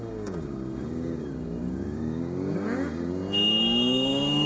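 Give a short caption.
Kawasaki ZX-6R 636 inline-four engine heard from the rider's seat.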